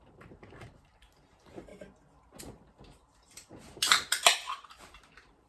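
A metal fork clinking and scraping against a foil food tray during eating, with scattered light clicks and then a loud flurry of clatter about four seconds in.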